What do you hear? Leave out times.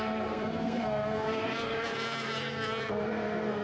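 Outboard engines of racing powerboats running at full speed, a steady high engine note whose pitch slides up and down as boats pass. The sound changes abruptly several times.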